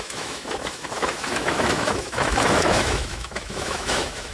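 Plastic tarp rustling and crinkling as it is tugged and gathered by hand, in several swells, loudest just past the middle.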